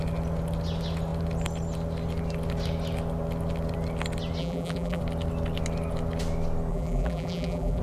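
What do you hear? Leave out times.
Gray squirrel eating peanuts close up.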